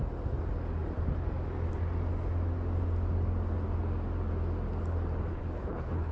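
Shallow mountain river rushing over stones in a riffle: a steady rushing noise with a deep low rumble, and a few faint ticks.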